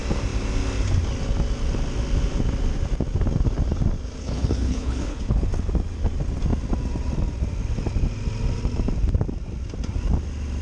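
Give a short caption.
Yamaha Super Tenere's parallel-twin engine running as the motorcycle rides along a dirt road, under a steady low rumble, easing off briefly a few times.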